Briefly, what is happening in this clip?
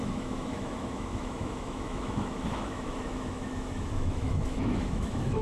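Siemens S200 light-rail vehicle running at speed, heard from inside the car: a steady rumble of wheels on rail with a constant hum from the IGBT-VVVF traction drive.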